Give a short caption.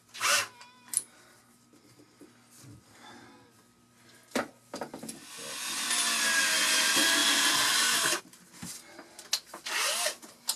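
Handheld power drill screwing a wooden wall cabinet to the wall, running in bursts.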